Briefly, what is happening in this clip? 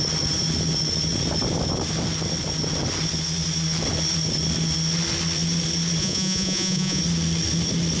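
S500 quadcopter's electric motors and propellers running steadily as the drone lifts off and climbs, heard through a camera mounted on the drone: a constant low buzz with a steady high whine over it.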